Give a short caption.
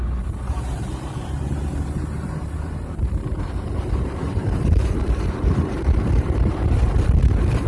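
Road noise inside a moving car's cabin: a steady low rumble of tyres and engine, with some wind buffeting on the microphone.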